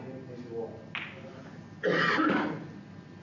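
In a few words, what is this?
cough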